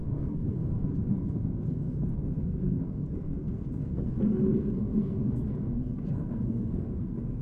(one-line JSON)
{"title": "Kostel svatého Ignáce Velikonoční mše - Easter Mass, people leaving the church", "date": "2013-03-28 19:19:00", "description": "The end of a worship in the church of Saint Ignatius at the Charles Square. Last evening before Easter during the Mass the bells sounds and after they get silent -\"fly to Rome\". The sound of bells until the Great Friday vigilia is replaced by clappers and rattles. During the Mass celebrated by the Jesuits, whom the church belongs was rattling discreetly suggested by two boys rhythmically klicking during the procession to the altar.", "latitude": "50.08", "longitude": "14.42", "altitude": "217", "timezone": "Europe/Prague"}